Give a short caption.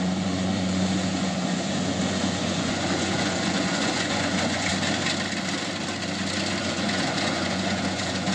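Kubota DC105X rice combine harvester's diesel engine and threshing machinery running steadily under load, with a low hum and a broad mechanical din.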